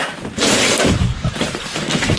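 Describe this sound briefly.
Cardboard boxes of engine parts being handled and slid on a metal workbench: scraping and rustling.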